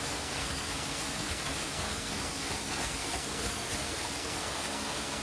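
A boat's red paddlewheel turns and churns the water in a steady, loud rush of splashing, with a steady low hum underneath.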